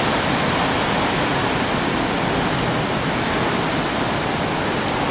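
Heavy surf from a typhoon swell breaking and washing over a rocky shore: a steady, unbroken rush of waves.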